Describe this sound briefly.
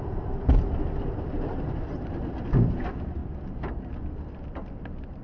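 Dashcam vehicle's engine and road noise.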